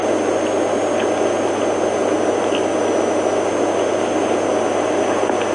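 Steady cabin noise of a stationary police cruiser: an even hiss over a low hum, with a faint high whine from the recording system. A single sharp click comes near the end.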